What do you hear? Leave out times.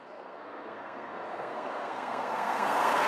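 A car approaching on a tarmac road.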